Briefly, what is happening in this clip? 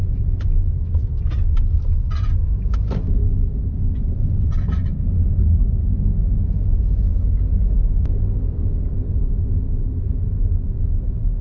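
Cabin noise of a Honda car being driven: a steady low road-and-engine rumble.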